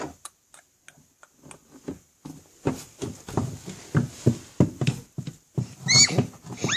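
A child playing at horses, making a quick run of clip-clop galloping sounds and then two short, high neighs near the end.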